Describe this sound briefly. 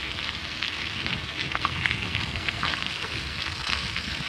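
Mountain bike tyres crackling and crunching over a loose gravel road while riding, a dense, steady patter of small clicks, with an uneven low rumble of wind on the microphone.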